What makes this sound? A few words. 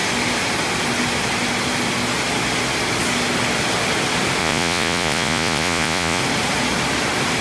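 background noise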